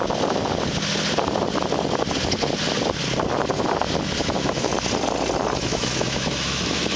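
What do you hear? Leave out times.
A 1950s Chevrolet pickup truck's engine running at idle and low speed as the truck backs out of a driveway and pulls onto the street.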